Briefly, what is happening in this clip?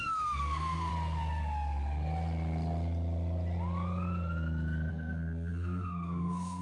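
Fire engine leaving the station.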